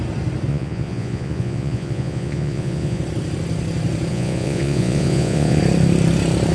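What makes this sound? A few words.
vehicle engine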